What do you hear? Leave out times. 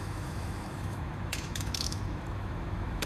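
Steady low background rumble with a few short, sharp clicks and taps.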